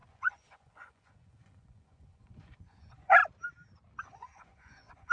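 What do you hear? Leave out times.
A team of harnessed sled huskies yelping and whining, eager to start running. Many short, high calls overlap and sweep up and down in pitch.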